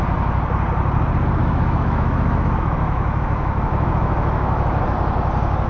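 2021 Honda Rebel 1100 DCT's parallel-twin engine running steadily at low revs as the motorcycle creeps along in slow freeway traffic, with steady road and traffic noise.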